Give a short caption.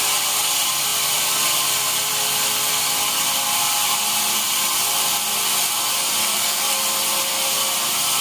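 Large log band saw running steadily as its blade saws along a mahogany log, a continuous machine noise with a strong high hiss.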